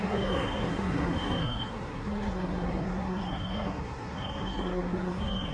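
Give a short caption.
Heavy fire-apparatus diesel engine at the fire ground.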